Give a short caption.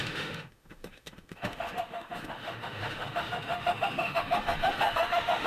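Small plastic toy train and carriages pushed by hand across a tabletop, with plastic wheels rolling in several short runs separated by brief pauses.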